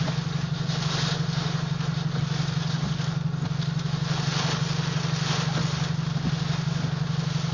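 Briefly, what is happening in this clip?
Heavy wind-driven rain and gusting thunderstorm downdraft winds battering a car, a hiss that swells and eases with the gusts, over a steady low hum.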